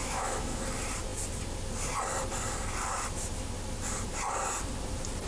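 Fine-tipped pen drawing on paper: faint scratching in about half a dozen short strokes, each under a second.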